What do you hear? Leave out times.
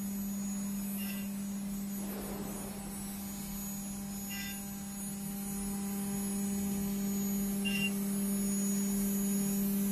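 A CNC engraving and milling machine's spindle runs with a steady hum while a small end mill cuts a relief into a metal block.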